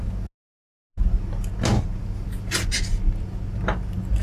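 Pocket electric screwdriver working on a screw too tight for it to undo: a few sharp clicks over a low steady hum. The sound cuts out completely for under a second about half a second in.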